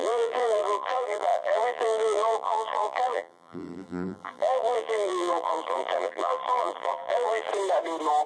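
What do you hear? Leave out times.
A voice speaking almost without pause, thin and narrow-band like a radio or an old recording.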